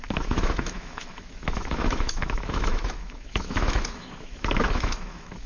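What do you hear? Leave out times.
Specialized Kenevo e-mountain bike clattering and rattling as it is ridden down a flight of steps.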